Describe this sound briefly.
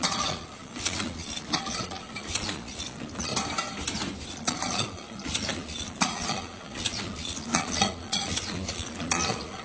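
Automatic can seaming machine running: a steady mechanical hum under rapid, irregular clicks and clinks as cans are carried along the conveyor and through the seaming head.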